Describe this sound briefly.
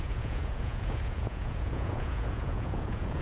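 Steady wind rumble on the camera microphone over the engine and road noise of a Yamaha FJR1300 inline-four motorcycle being ridden at speed.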